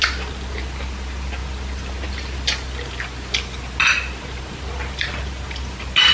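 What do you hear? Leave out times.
Eating at a table: irregular light clicks of a spoon and fork against a plate, about half a dozen.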